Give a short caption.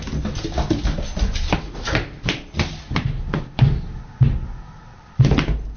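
A dog's claws clicking and scrabbling on a hardwood floor and pawing at a door, with the metal tags on its collar jingling and some knocks.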